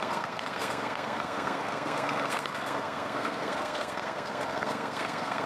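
Murray riding lawn mower's engine running steadily as it tows a flatbed trailer, with the wire dog kennel on the trailer rattling in scattered clicks.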